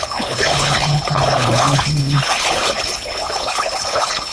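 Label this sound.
creek water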